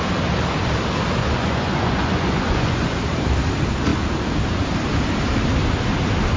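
Steady rush of a waterfall, an even noise with no change, with a couple of faint ticks.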